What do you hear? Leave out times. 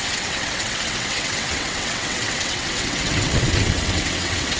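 Hail falling steadily on pavement and a yard, a dense, even hiss.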